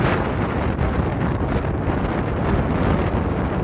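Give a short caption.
Bell Boeing V-22 Osprey tiltrotor flying low overhead with its rotors tilted upright, a loud steady rush of rotor and engine noise mixed with wind buffeting on the microphone.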